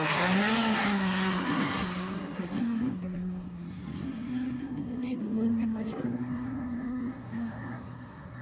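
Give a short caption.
Peugeot 106 Rallye's four-cylinder petrol engine revving hard and easing off again and again as the car is driven through a cone slalom, its note climbing and dropping with each acceleration and lift.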